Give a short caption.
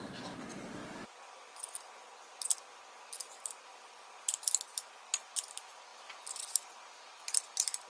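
Light kitchen handling.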